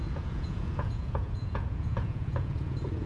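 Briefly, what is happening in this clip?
Busy street ambience: a steady low rumble of traffic.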